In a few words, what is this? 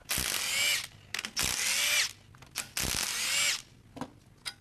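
power wrench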